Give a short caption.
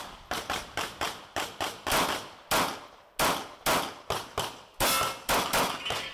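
HK USP pistol firing a long run of shots on a USPSA stage, in quick pairs and rapid strings with brief pauses between strings.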